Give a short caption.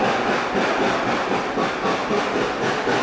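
Steam whistle of 2-8-2 locomotive No. 190, its original USATC whistle, sounding a chord in two long blasts.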